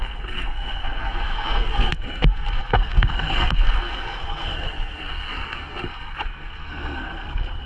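Kayak paddle strokes splashing and churning the river water right beside a plastic whitewater kayak, over a steady rush of moving water. A quick run of about five sharp knocks comes between one and a half and three and a half seconds in, the loudest part.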